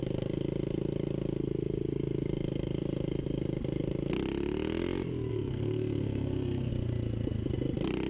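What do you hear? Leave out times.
Pit bike's Lifan 125cc single-cylinder four-stroke engine running on the move, its pitch climbing and dropping again and again as the throttle is opened and closed.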